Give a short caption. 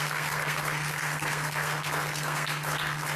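Audience applauding.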